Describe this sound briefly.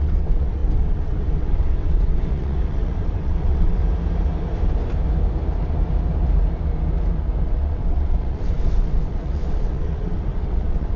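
Land Rover Defender 90's 2.2-litre four-cylinder turbodiesel pulling the vehicle along at a steady speed, heard from inside the cabin as an even low drone mixed with road and wind noise.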